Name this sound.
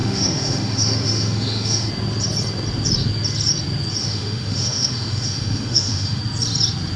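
sparrow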